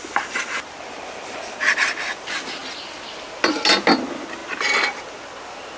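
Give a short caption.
Cleaver slicing boiled pork on a wooden cutting board: a handful of short, scraping strokes spread apart.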